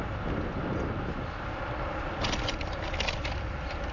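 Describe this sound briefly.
Steady low rumble of wind and road noise while travelling along a road.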